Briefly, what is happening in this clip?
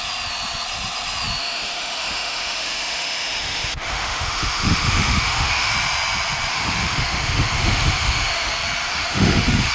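Small electric motors of radio-controlled construction models whining steadily, the pitch wavering slightly as the load changes.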